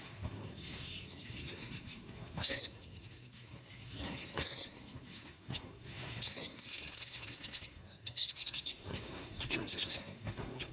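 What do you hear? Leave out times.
Sunbird (sogon) singing.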